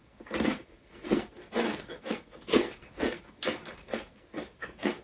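A person chewing a bite of gluten-free Double Stuf Oreo chocolate wafer, faint short chewing sounds about twice a second.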